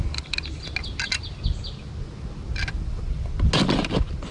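Metal clicks and clinks from a pair of Klein tongue-and-groove (channel lock) pliers being handled and slid back into a tool bag among other hand tools, with a louder burst of clattering near the end.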